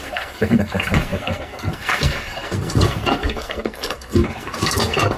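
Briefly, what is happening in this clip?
Boxer dog eating dry kibble from a stainless steel bowl: irregular crunching and clicks of food and muzzle against the metal bowl.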